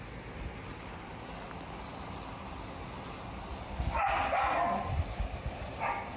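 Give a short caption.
Bully puppy barking in short bursts.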